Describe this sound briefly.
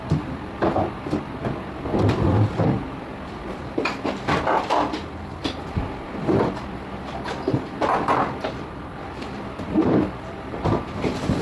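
Plastic food containers and refrigerator bins knocking and clattering against the fridge's plastic and glass shelves as the fridge is emptied for defrosting.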